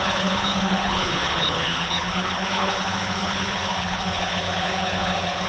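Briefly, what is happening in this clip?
RC Timer S1100 octacopter's eight electric motors and propellers droning in hover, with a stack of pitches that keep wavering up and down as the motor speeds change. A few brief clicks are heard along the way.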